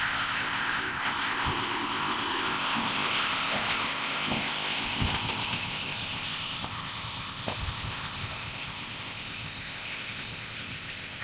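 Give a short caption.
HO-scale Thomas the Tank Engine model locomotive running around the layout pulling a coal car: the steady whirr of its small motor and its wheels running on the rails.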